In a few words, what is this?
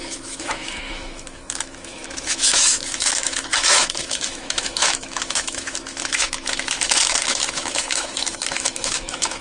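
card pack wrapper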